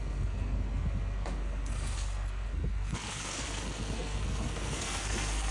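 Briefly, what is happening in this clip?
Concrete mixer truck running, its drum turning while wet concrete churns and pours out down the discharge chute: a steady heavy mechanical noise with a low engine hum, shifting abruptly several times.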